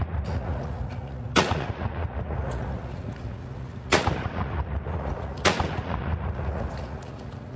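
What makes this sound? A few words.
rifle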